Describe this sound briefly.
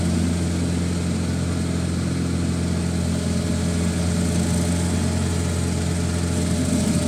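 Self-propelled wheeled stump grinder's engine running steadily at working speed while its cutter wheel grinds into a tree stump.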